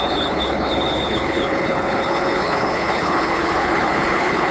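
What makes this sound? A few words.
diesel train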